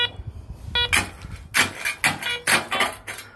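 Metal detector giving two short beeps of the same steady tone in the first second, the consistent repeat signalling a buried metal target under the coil. Then a small shovel scrapes and strikes rocky, gravelly soil several times.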